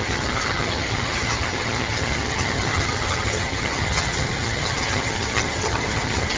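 Steady rain falling on a lawn and a wet paved street, an even hiss, with a couple of brief low rumbles on the microphone about halfway through and near the end.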